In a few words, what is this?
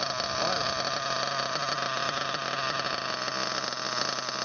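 nitro engine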